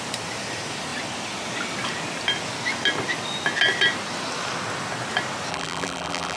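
A yellow hand-held lemon squeezer clinking and tapping against a glass mason jar as a lemon is pressed into it: a scatter of small clinks in the middle, the loudest pair about three and a half seconds in.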